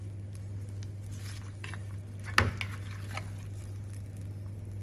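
Metal spoon scooping melted butter from a terracotta dish and basting a whole roasted cauliflower: a few light ticks and one sharp clink of spoon on dish about two and a half seconds in, over a steady low hum.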